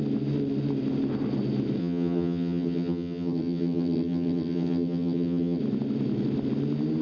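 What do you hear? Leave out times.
Quadcopter's electric motors and propellers buzzing loudly right by the on-board camera.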